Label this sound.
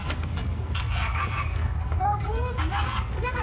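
flamingo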